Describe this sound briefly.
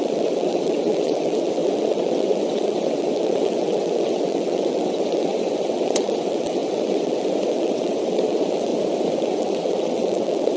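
Steady rain falling on a bald eagle's stick nest, an even hiss with a few sharp ticks of single drops.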